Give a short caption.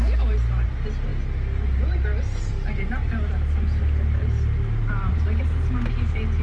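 Inside a moving car: strong, uneven low engine and road rumble fills the cabin, with faint, indistinct talk from the car radio underneath.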